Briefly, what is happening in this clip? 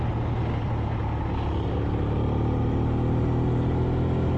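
Quad bike (ATV) engine running under load, heard from on board. It runs steadily, its pitch dipping and climbing again a few times as the throttle changes.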